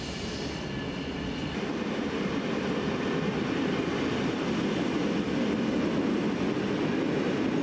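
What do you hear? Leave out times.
Passenger train rolling past close by, its coaches and wheels rumbling on the track.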